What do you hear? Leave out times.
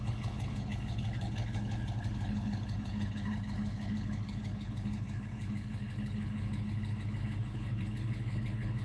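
A 1967 Chevelle's 396 big-block V8 idling steadily, with an even, rapid exhaust pulse.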